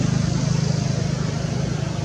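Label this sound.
vehicle engine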